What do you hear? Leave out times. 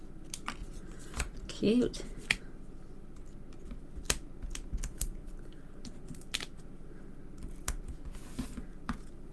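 Scissors cutting out a stamped paper image: irregular short snips through the paper, one after another, with small paper rustles.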